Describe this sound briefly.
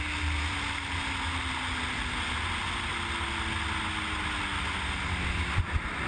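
Loud, steady wind rush and buffeting on a helmet-mounted camera on a moving BMW S1000RR. Underneath, the bike's inline-four engine note is faint and slowly falls in pitch as it eases off.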